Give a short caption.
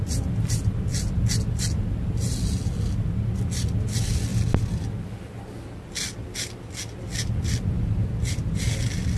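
Straight razor scraping through lathered stubble in many short strokes, with two sharp clicks along the way.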